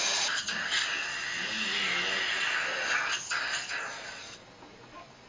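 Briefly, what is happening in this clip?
Dental suction hissing steadily in a patient's mouth.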